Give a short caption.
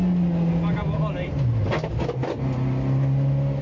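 Rally car engine heard from inside the cabin, pulling hard along a stage: the engine note climbs, steps down suddenly at each upshift and holds high for long stretches.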